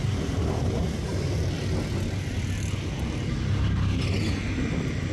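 Steady low rumble of a motor vehicle engine, with a brief falling whoosh a little after three and a half seconds in.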